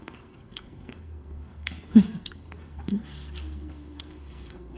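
A person chewing a fresh grape tomato with the mouth open: irregular soft clicks and smacks.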